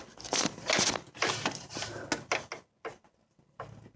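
Ratchet and 32 mm socket clicking and scraping on the oil filter housing cap: several sharp, irregular knocks in the first three seconds, then a few faint ticks as the socket is set on and the cap loosened.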